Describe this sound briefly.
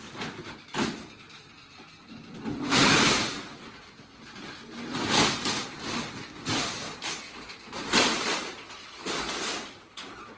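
Steel roller shutter curtain being raised up its guides toward the barrel.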